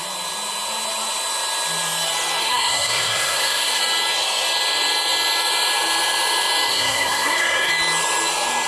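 Electric air pump, powered from the car, running steadily with a whirring hiss as it inflates a car air mattress.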